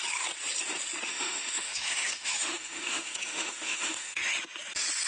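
Close-up crunching of a mouthful of fresh snow being chewed, a dense run of crisp crackles that dips briefly near the end.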